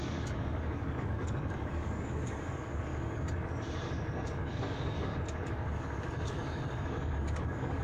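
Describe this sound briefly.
Steady low engine and road rumble heard from inside a vehicle's cab, rolling slowly in heavy truck traffic.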